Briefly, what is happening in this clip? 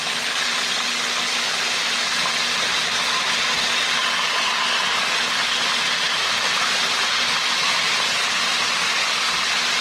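Starch-coated pollock pieces frying in hot vegetable oil, a steady sizzle.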